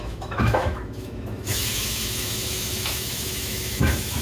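A kitchen faucet is turned on about one and a half seconds in and runs steadily into a stainless steel sink, after a few clinks of dishes. There is a knock of a dish near the end.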